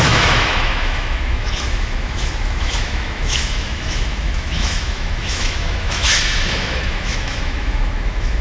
Panellinios indoor hall, Athen - hall ambience, birds, a man cleaning the floor
inside Panellinios indoor sport hall. I was attracted by birdsong inside, at the open door, thus entering. After a while, a man with squeaking shoes started to clean the wooden floor.
(Sony PCM D50, Primo EM172)
Athina, Greece, 7 April 2016, ~11:00